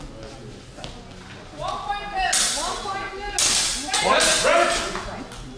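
Two sharp crack-like sword strikes about a second apart in a HEMA sword bout, among short raised shouts.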